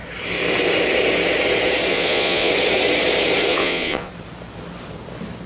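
A long draw of about four seconds on a sub-ohm vape fitted with an Eleaf EC coil and run at about 40 watts: a steady airy hiss of air pulled through the wide-open airflow over the sizzling coil, which starts and then stops cleanly.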